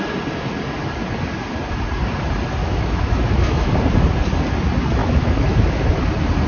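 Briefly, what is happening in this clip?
City street traffic.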